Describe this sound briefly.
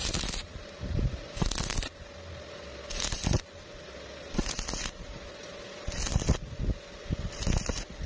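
Stick (shielded metal arc) welding a thin square tube to galvanized square tube with a stitch technique.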